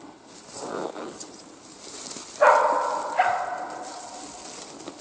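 A hunting laika barking twice, the barks under a second apart, each trailing off as it rings in the forest; a short rustle comes about a second in.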